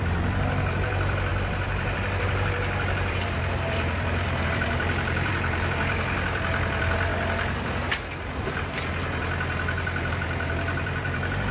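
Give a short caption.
Tractor diesel engines running under load while one tractor tows a stuck tractor free.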